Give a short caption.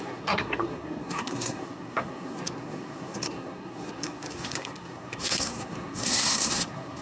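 Thin Bible pages being flipped and rustled.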